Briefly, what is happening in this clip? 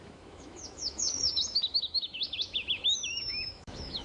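Eurasian penduline tit calling.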